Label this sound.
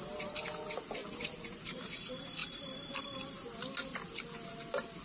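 insects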